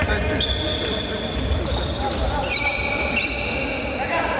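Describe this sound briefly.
Basketball game sound in a large echoing gym: a ball bouncing on the hardwood court over and over, with players' and spectators' voices calling out.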